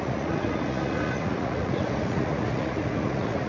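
Steady low hum and rumble from a standing Stadler electric train, its onboard equipment running.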